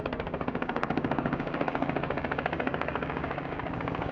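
Robinson R44 helicopter flying low and close, its two-blade main rotor giving a fast, even chop that softens a little near the end.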